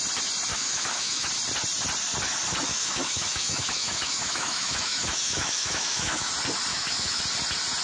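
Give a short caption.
Laser cutter cutting stainless steel sheet, its assist gas jetting from the cutting nozzle with a loud, steady hiss.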